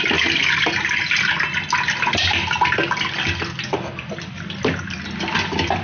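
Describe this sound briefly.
Chicken pieces and gravy splashing and sliding from a tilted frying pan into an aluminium pressure cooker. A wooden spatula scrapes and knocks against the pan.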